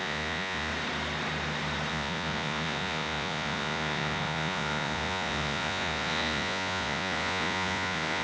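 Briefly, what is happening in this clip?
Diesel train running with a steady low engine drone over rail and wheel noise, and a thin high whine.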